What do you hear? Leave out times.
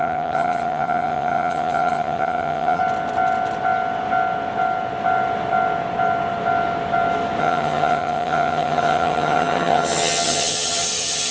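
Level-crossing warning bell ringing in a steady, evenly pulsing pattern as a diesel-hauled train approaches.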